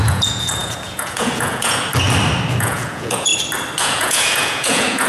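Table tennis rally: the ball clicking back and forth off the bats and the table in a quick, uneven run of sharp hits.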